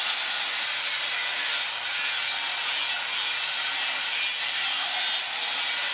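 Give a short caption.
Handheld electric angle grinder with an abrasive disc grinding the edge of an iron-plate chopping knife to sharpen it: a continuous, loud, harsh grinding hiss over the motor's steady whine.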